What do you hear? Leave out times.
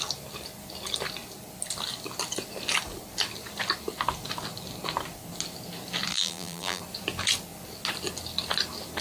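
Close-miked chewing and biting of glazed meat pulled off the bone.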